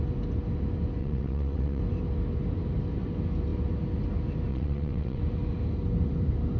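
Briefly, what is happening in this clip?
Jet airliner cabin noise: a steady, loud low rumble of engines and rushing air, with a constant hum running through it.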